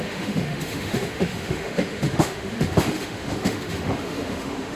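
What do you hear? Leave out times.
NS Sprinter SGM (SGMM) electric multiple unit rolling past close by, a steady rumble with its wheels clicking irregularly over rail joints and points.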